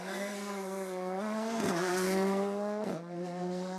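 Ford Fiesta rally car engine pulling hard out of a tight bend with a loud, steady high note. The note dips briefly twice, about two seconds and three seconds in, as the driver changes up a gear.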